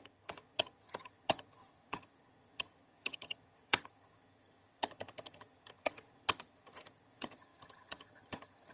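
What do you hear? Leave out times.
Typing on a slim, low-profile white computer keyboard: quick soft key clicks in uneven bursts.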